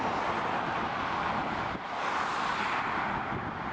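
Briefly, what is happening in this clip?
Steady dual-carriageway traffic noise: tyres and engines of passing lorries and cars.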